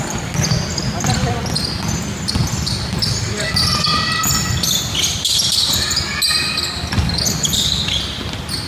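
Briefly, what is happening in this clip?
A basketball being dribbled and bouncing on a hardwood gym floor, with thuds repeating irregularly through the play.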